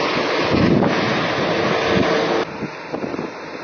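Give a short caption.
Wind rushing over the microphone.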